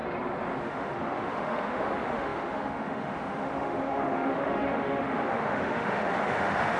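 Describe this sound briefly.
Eurocopter AS350 Écureuil helicopter hovering low and air-taxiing past.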